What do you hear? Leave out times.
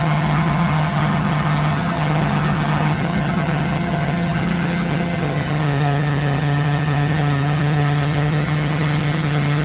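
1979 Scorpion Whip 440 snowmobile's Cuyuna two-stroke twin running under load while the sled breaks trail through snow, heard close up from its hood.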